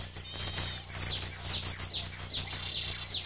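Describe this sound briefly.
Small songbirds chirping in quick runs of short, high, falling notes, the runs broken by brief pauses. A faint steady low hum and a thin high whine run underneath.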